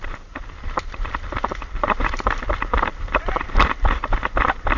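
Running footsteps crunching quickly and irregularly through dry leaf litter and twigs on a woodland floor, over a low rumble of wind and movement on the body-worn microphone. A louder crack comes just before four seconds in.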